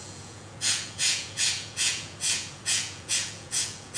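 Kapalbhati breathing done correctly: a regular series of short, forceful exhalations through the nose, about two a second, each one a sharp puff driven by snapping the belly inward, with no audible inhale between them. The puffs begin about a second in.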